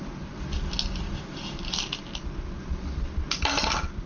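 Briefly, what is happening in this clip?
Dry fusilli pasta rattling and clicking in a wooden bowl as a toddler's hand stirs and scoops through it, in short irregular clatters throughout.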